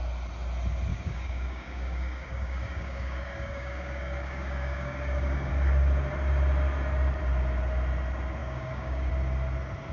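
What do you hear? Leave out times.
Alstom Coradia LINT diesel railcar pulling away, its engine and transmission running with a steady whine that rises slowly in pitch as it accelerates, over a low rumble.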